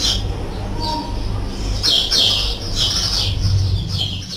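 A small bird chirping in quick, short high calls, in bursts with brief pauses between them.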